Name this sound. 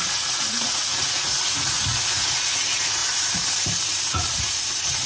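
frying pan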